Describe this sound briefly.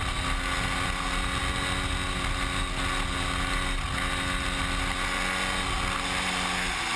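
Dirt bike engine running at steady revs during a wheelie.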